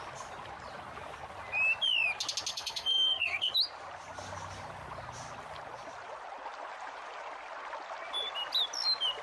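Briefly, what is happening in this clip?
Pied bushchat (jidengan) singing short phrases of quick, sliding whistled notes, about six phrases separated by pauses, over a steady background hiss.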